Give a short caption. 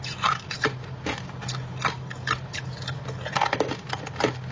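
Hard clear ice being bitten and chewed.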